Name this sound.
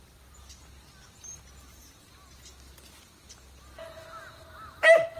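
dog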